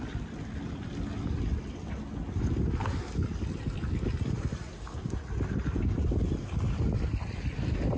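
Wind buffeting the microphone: an uneven low rumble that rises and falls, swelling near the end, with a single sharp tick about three seconds in.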